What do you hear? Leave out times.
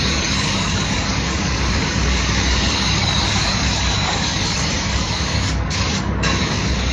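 Compressed-air paint spray gun hissing steadily as it sprays paint onto a car body panel, over a steady low rumble.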